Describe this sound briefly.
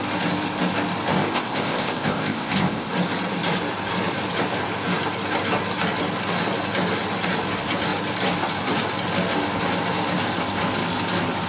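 Puffed snack food extruder running steadily under load as it extrudes puffs: a constant hum of the electric motor and extruder with a dense crackle of small clicks.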